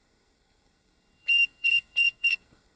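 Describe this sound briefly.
Ducks calling: short, clear whistled notes in groups of two to four, with runs of fast ticking calls between them.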